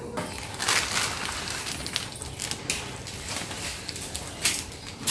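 Plastic instant-noodle packet crinkling and rustling in the hands as the dried noodle block is pulled out, with sharper crackles about half a second in and again near the end.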